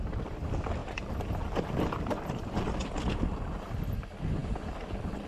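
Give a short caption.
Polygon Siskiu T8 mountain bike descending loose, rocky trail: tyres crunching and clattering over gravel and rocks with constant knocks and rattles from the bike, and wind buffeting the microphone.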